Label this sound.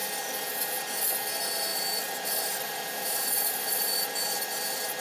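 band saw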